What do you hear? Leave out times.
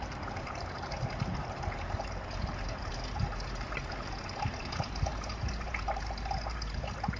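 Water trickling and splashing steadily into a garden pond.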